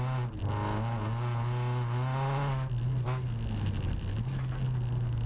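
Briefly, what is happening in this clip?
Honda Civic EG6 rally car's four-cylinder engine, heard from inside the cabin, pulling hard.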